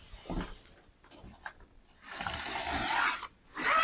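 Sliding pizza peel's conveyor belt scraping over its board as the handle is pulled back to slide a pizza off into the oven: a faint steady scraping noise lasting about a second, past the middle, after a few faint knocks.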